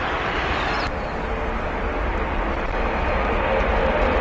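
Antonov An-225 Mriya's six turbofan engines at takeoff thrust as the aircraft lifts off and climbs: a loud, steady jet rumble. About a second in, the higher hiss drops away abruptly and the low rumble continues.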